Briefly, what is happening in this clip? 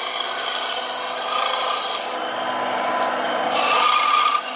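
Band saw running, its blade cutting through a pine board along curved and angled lines, with a steady motor hum underneath. The cutting noise swells louder a couple of times as the board is fed and turned.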